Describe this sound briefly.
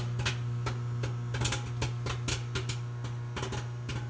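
Microwave oven running with a steady hum while popcorn kernels pop irregularly in the bag.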